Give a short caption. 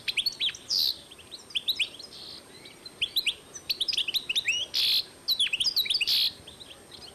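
European goldfinch × canary mule nestlings begging while being hand-fed from a syringe.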